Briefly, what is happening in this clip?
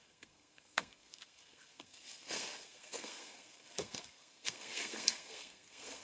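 Wooden poles knocking against the log roof of a shed as they are handled and laid in place: a few sharp, scattered knocks with rustling and scraping in between.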